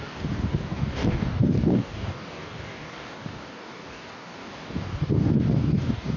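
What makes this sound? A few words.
wind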